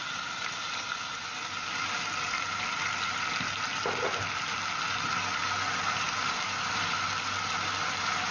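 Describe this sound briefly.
Chicken wings and drumsticks sizzling steadily as they fry in a nonstick pot, with a few taps and scrapes of a spatula turning them.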